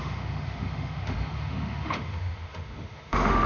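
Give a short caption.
Diesel engine of a Caterpillar 930 wheel loader running steadily.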